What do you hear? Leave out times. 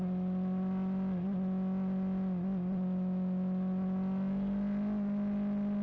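Formula Two race car's turbocharged four-cylinder engine heard from the onboard camera at high revs under power.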